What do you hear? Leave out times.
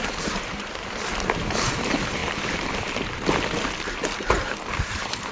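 Trek Fuel EX 7 full-suspension mountain bike ridden over a rough trail: a steady rolling noise from the tyres, with frequent small knocks and rattles from the bike, and wind on the microphone.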